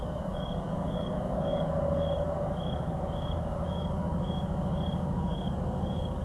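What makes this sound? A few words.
cricket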